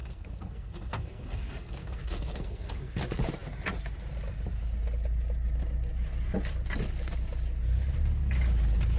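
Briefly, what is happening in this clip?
Off-road vehicle driving slowly over rough ground, heard from inside the cab.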